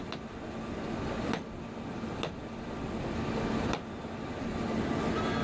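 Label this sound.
beacon light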